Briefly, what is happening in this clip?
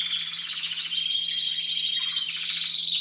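Several young Timbrado Español canaries singing almost without pause, phrase after phrase of fast rolling trills that shift in pitch from one phrase to the next. These are juvenile males in contest-cage training, whose repertoire is not yet fully formed.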